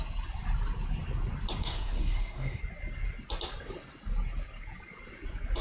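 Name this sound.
computer mouse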